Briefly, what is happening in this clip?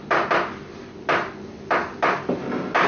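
Chalk writing on a chalkboard.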